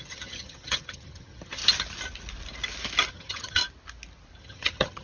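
Small objects being handled on a table: irregular light clicks and clinks with short rustling bursts.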